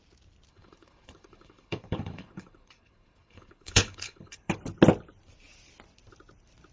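Zip ties being cinched and trimmed with a zip tie tensioning gun and cutters: a cluster of clicks and snaps about one and a half seconds in, then louder sharp clicks around three and a half to five seconds in.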